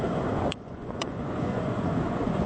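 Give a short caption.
Moving passenger train heard from an open window: a steady rumble of wheels on track mixed with wind buffeting the microphone. A few sharp clicks stand out.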